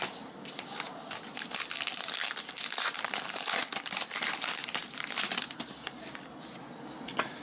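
Trading-card pack wrapper being torn open and crinkled by hand as the cards are pulled out: a dense crackle for a few seconds that dies away about six seconds in.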